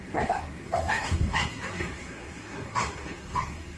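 Small black puppy whining, a string of about six short high-pitched whimpers and yips.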